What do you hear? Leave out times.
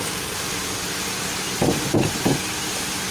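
Sliced squash sizzling softly in a nonstick pan: a steady hiss with scattered small crackles.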